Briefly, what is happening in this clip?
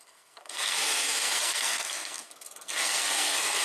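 Jigsaw running a thin hacksaw blade in a handled guide, sawing through a 15 × 30 mm rectangular metal tube, with the overlong, untrimmed blade rattling.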